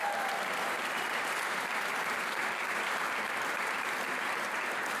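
Audience applauding steadily: many hands clapping together in a large room.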